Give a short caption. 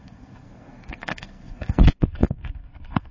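Handling noise from the camera being moved: a run of knocks, taps and rubbing on the microphone.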